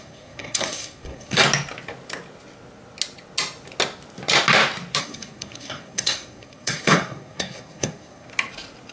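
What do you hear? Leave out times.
Hard plastic parts of a PO-80 Record Factory kit clicking, tapping and knocking as they are handled, fitted together and screwed in place. The clicks come irregularly, with several louder clattering clusters along the way.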